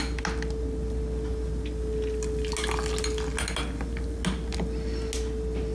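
Strawberry drink poured from a glass jug over ice into glass tumblers: scattered light clinks of glass and ice, with a faint sound of liquid pouring. A faint steady hum runs underneath.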